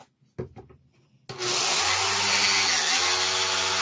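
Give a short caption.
A jigsaw (saber saw) cutting through a wooden board along a curved line.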